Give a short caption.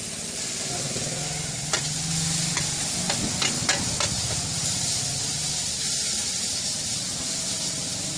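Noodles and bean sprouts sizzling in hot oil on a large metal wok while a metal spatula scrapes and taps the pan as they are stir-fried.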